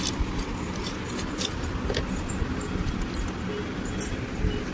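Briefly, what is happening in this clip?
Light plastic clicks and taps as a toy kitchen's plastic dishwasher door and rack are opened and handled, scattered throughout.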